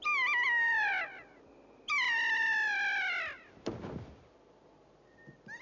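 Two long, drawn-out kea calls, each sliding down in pitch at the end, then a sharp knock about three and a half seconds in and a few short chirping calls near the end.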